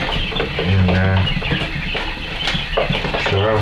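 Plastic scraper scratching and scraping soiled bedding and droppings across the floor of a plastic tub brooder, a rough crackly rustle with a couple of sharp clicks near the end.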